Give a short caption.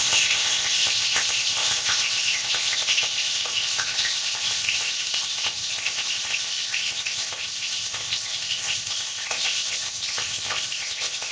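Cooking oil heating in an iron kadai, sizzling with a steady hiss and scattered small crackles, as it gets hot for frying.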